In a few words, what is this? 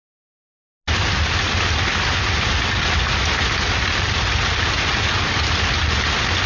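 rain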